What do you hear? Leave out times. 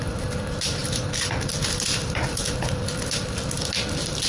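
Garlic cloves being peeled by hand and with a knife.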